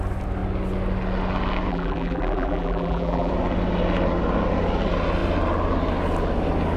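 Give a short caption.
Mountain rescue helicopter flying over: a loud, steady drone of rotor and engines.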